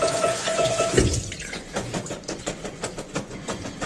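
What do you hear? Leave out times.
Pull-down kitchen sink sprayer rinsing diced zucchini, yellow squash and eggplant in a steel pot.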